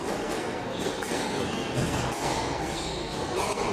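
Squash rally: sharp knocks of the ball off rackets and the court walls at uneven intervals, with short squeaks of shoes on the wooden court floor, over steady hall noise.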